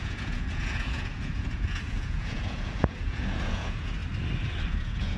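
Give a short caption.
EMD G16 diesel locomotive's 16-cylinder two-stroke engine running steadily while shunting freight wagons.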